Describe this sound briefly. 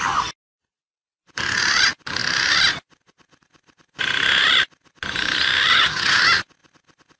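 Green pigeon (punai) calls played as a bird lure.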